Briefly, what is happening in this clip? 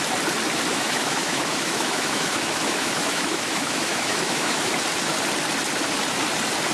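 Many fountain jets and small cascades splashing steadily into a long stone water channel: the Hundred Fountains, with water spouting from rows of carved stone masks.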